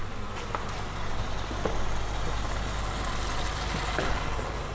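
A steady low rumble with a few scattered faint clicks.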